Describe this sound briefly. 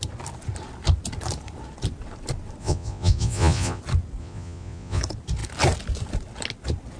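Fingers squishing and kneading fluffy slime mixed with foam beads in a bowl, giving a run of small crackling crunches and squelches.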